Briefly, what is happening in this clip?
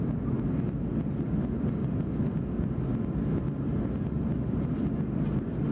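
Cabin noise inside an Airbus A320 climbing out after takeoff: a steady, deep roar of the engines and rushing air.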